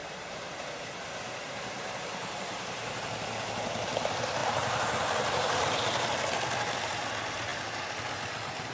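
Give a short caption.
OO gauge model trains running on track.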